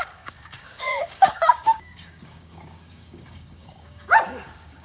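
A boy yelping and barking in imitation of a dog: a short run of pitched calls about a second in, then one more sharp yelp about four seconds in.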